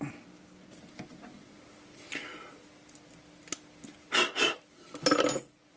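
Metal clicks, clinks and scrapes as a small chuck is loosened with a tommy bar and a drilled brass disc is lifted out and handled, with the loudest clatters about four and a half and five and a half seconds in. A faint steady hum runs underneath.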